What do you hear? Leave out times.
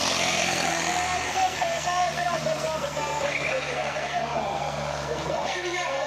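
Preet 6049 tractor's diesel engine running hard and steadily under heavy load as it drags a disc harrow through soil.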